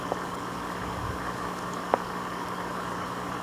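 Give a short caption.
Steady electrical hum with a hiss over it, like a small motor or pump running without a break.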